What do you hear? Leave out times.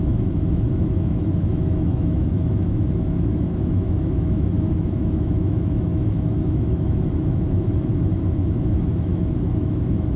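Jet airliner cabin noise at a window seat over the wing: the steady roar of the Boeing 767-400's General Electric CF6 turbofan engines and the airflow in flight.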